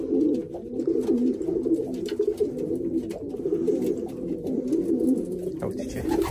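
Racing pigeons cooing in a loft, many birds at once, making a continuous low, throbbing chorus of overlapping coos.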